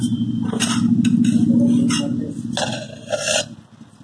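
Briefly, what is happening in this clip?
Cardamom powder being sprinkled and rubbed off the fingers into a steel bowl of curd and chopped dry fruit.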